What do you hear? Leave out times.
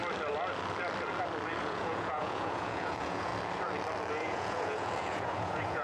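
A field of Bandolero race cars, each with a small single-cylinder Briggs & Stratton engine, buzzing around the track together, loud and steady.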